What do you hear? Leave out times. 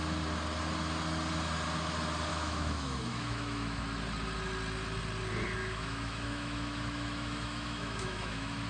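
Case 445 skid steer loader's diesel engine starting and running at idle.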